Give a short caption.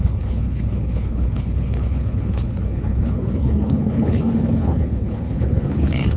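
A truck moving slowly over a dirt pasture track, with a steady low engine and tyre rumble.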